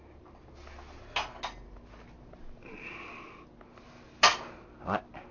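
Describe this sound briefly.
Metal dumbbells clinking during a seated overhead dumbbell press.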